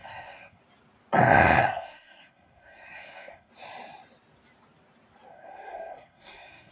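A person breathing close to the microphone: a run of soft, noisy breaths about a second apart, with one much louder breath out about one and a half seconds in. Faint small clicks come from handling small brass clock parts.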